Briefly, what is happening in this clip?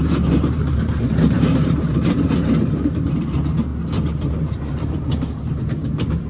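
A motor vehicle's engine running steadily, with scattered light clicks over it.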